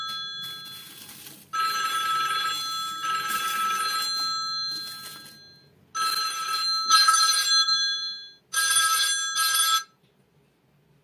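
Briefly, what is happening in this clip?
Retro old-style telephone-bell ringtone from a Samsung Duos mobile phone.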